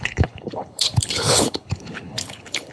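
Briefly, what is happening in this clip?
Close-miked eating of thick jajangmyeon udon noodles in black bean sauce.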